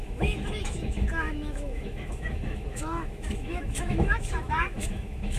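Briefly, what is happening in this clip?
Moving train heard from inside a carriage: a steady low rumble of wheels running on the rails.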